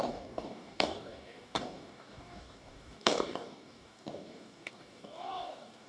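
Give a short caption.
Padel rally.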